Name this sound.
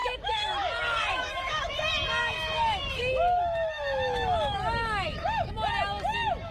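softball bat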